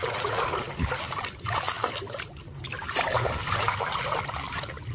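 Water sloshing and splashing in a plastic tub as a hand swishes and scrubs a muddy toy under the surface, in uneven surges.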